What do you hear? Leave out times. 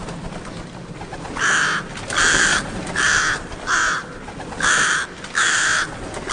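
Rooks cawing.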